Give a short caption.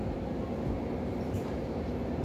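City bus engine and road rumble heard from inside the passenger cabin: a steady low drone with a hum.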